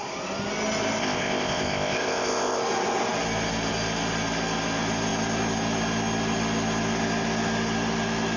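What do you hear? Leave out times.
Hoover Junior High Power Compact U2128 upright vacuum cleaner switched on.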